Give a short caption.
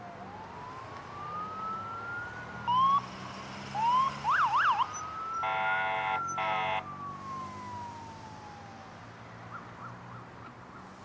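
Emergency vehicle sirens wailing, the pitch rising and falling slowly.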